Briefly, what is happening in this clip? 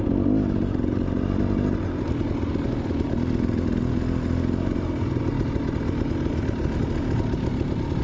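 Dirt bike engine revving hard and easing off again and again as it is ridden over sand, its pitch climbing and dropping with each burst of throttle.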